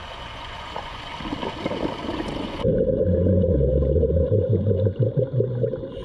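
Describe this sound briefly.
Underwater sound of a scuba diver breathing through a regulator.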